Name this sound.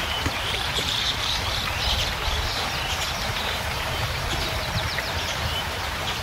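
birds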